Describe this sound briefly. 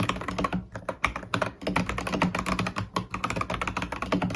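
Fast typing on a mechanical keyboard.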